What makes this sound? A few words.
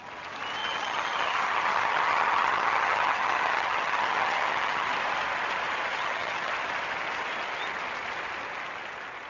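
applause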